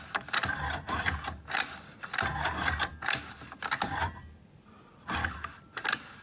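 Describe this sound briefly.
Small two-stroke pocket bike engine turned over by hand with its pull starter, not firing: repeated clicking and ratcheting of the starter and engine internals in short bursts.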